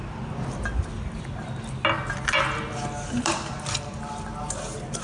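A metal spoon knocking and clinking against a stainless-steel bowl while a marinated chicken is turned in it: a few scattered knocks with a short ring, the loudest ones about two, two and a half and three and a half seconds in.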